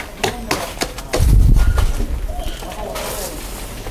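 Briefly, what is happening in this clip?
Coarse sand being scooped and spread by hand over the soil in a large plant pot: scattered gritty scrapes and crackles.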